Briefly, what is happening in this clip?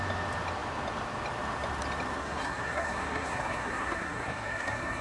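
Steady traffic and road noise heard from inside a car.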